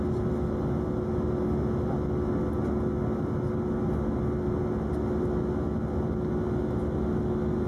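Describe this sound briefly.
Airbus A319 jet engines and airflow heard inside the cabin during the climb after takeoff: a loud, steady rush with a few held humming tones underneath, unchanging throughout.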